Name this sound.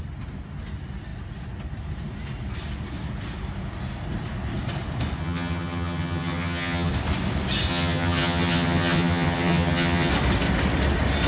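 passenger train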